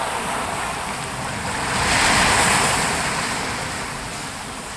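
Sea waves breaking and washing up a pebble-strewn beach, swelling to a peak about two seconds in and then easing back.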